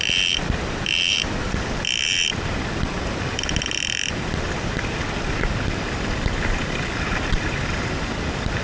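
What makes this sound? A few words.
fishing reel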